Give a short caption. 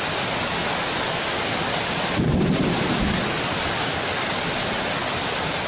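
Thunderstorm.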